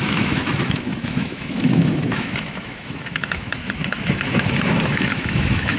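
Dog sled running over a snow trail: the runners rush and scrape on the snow with a low rumble. A quick run of metallic clinks about halfway through, from the gangline's chain and snap rattling.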